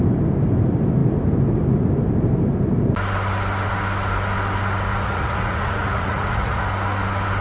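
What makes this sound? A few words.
jet aircraft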